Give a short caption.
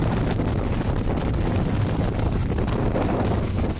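Towing speedboat running at speed.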